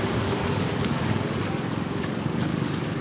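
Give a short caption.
Masala vadas deep-frying in hot oil, a steady sizzling hiss with small crackles.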